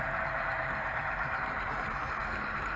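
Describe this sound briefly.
An ESU sound decoder in an HO-scale Life-Like Proto 2000 GP30 model locomotive plays a diesel engine sound through its small speaker as the model runs. The sound is a steady drone, mixed with the model's running noise on the track.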